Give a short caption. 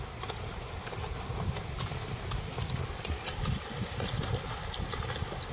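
Many swimmers splashing, arms and kicking feet slapping the water in quick irregular strokes, over a steady low rumble.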